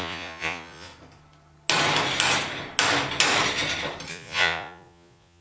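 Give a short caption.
Hand hammer striking the wrought iron scrollwork of an old gate, about nine irregularly spaced blows, each dying away in a short ring.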